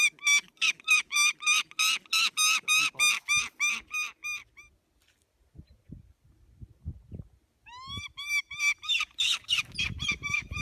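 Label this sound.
bird of prey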